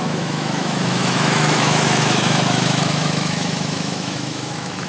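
A motor vehicle engine running steadily, growing louder to a peak about two seconds in and then slowly fading.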